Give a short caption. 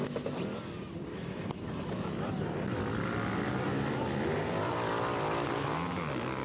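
Off-road vehicles (sand rails, trucks and ATVs) drag racing on sand, several engines revving hard at full throttle with pitch rising and falling as they accelerate and shift.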